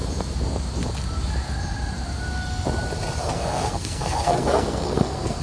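Small twig fire crackling faintly under a bowl of water being heated, over a steady low rumble of distant traffic. A harsh animal call stands out about halfway through.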